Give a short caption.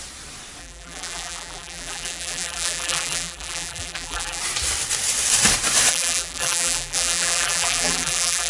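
Kitchen handling noise as flour is fetched and added to yeast dough: rustling and crinkling of a flour bag mixed with irregular knocks and scrapes.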